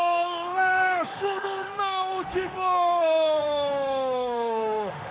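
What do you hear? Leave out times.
Football commentator's drawn-out goal cry, 'Gooool!', over a cheering stadium crowd. A falling shout opens it.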